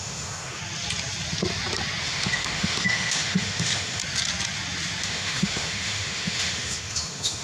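Scattered sharp snaps and clicks of twigs and leaves as monkeys shift and climb on a tree branch, some with a low thud, over a steady background hiss.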